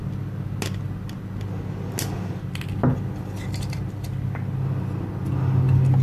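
A few light clicks and taps from fingers handling a small circuit board, over a low steady hum that gets somewhat louder near the end.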